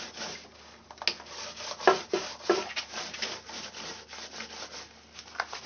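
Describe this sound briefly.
Small paint roller rolling yellow paint across a wooden board.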